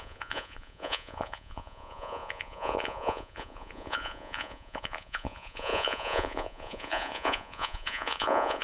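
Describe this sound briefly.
Close-miked eating: crunchy chewing of bean sprouts and vegetables from a sour soup, with wet slurps and sips of the broth from a bowl.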